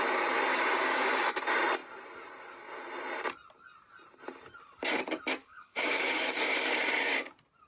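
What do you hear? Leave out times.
Loud static hiss from the speaker of a 1984 Panasonic-made Boots RTV 5 TV/clock radio, off station as its controls are worked.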